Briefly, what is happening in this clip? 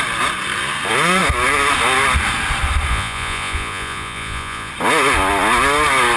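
Dirt bike engine revving hard and backing off over and over as it is ridden around a motocross track, heard from the rider's helmet.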